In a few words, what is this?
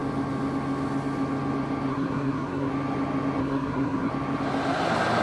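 combine harvester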